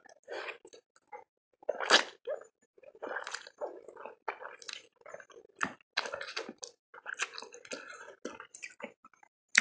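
A person slurping and chewing spicy instant noodles, in short irregular bursts of mouth noise, loudest about one and a half seconds in.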